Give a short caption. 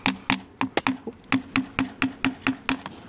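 Farrier's hand tools working a horse's shod hoof.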